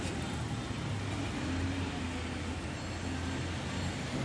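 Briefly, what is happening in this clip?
Steady low rumble of street traffic, with a motor vehicle's engine running close by.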